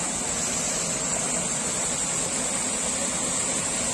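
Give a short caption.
Small mountain waterfall pouring into a rock pool.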